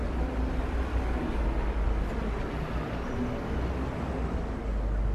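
Street traffic noise with a heavy low rumble, swelling slightly in the middle as a vehicle passes close by.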